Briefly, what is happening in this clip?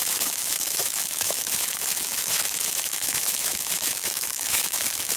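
Evergreen boughs rustling and crackling as they are handled and laid over a lean-to's pole frame.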